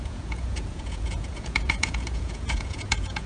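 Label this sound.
pencil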